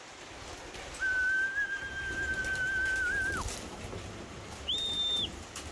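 A person whistling a call to bring pigeons in to feed: one long steady note of about two and a half seconds that drops away at its end, then a short higher note.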